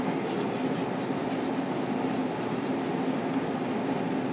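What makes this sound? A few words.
room hum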